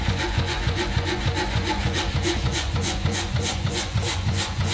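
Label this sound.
power hammer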